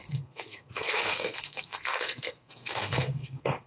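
A trading card pack's foil wrapper being torn open and crinkled, in a run of rustling, crackling bursts loudest about a second in and again around three seconds.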